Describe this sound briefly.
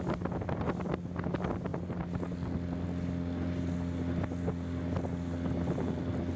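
Speedboat engine running steadily at speed, with a continuous hum, and wind buffeting the microphone.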